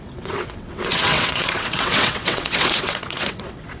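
Doritos tortilla chips being bitten and chewed: a run of loud, crisp crunching that lasts about two and a half seconds, starting about a second in.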